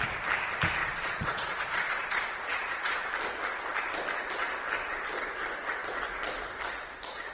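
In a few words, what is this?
applause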